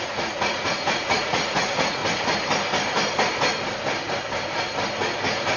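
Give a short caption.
Vertical milling machine face-milling a metal workpiece.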